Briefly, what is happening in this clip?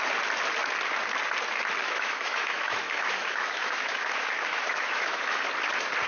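Audience applauding.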